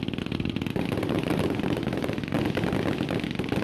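Fireworks crackling: a fast, unbroken run of small pops with a few louder reports mixed in.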